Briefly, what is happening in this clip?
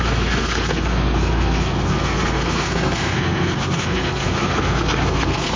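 High-pressure water-jetting rig used to blast away concrete, running steadily: a loud, even hiss over the pump engine's drone.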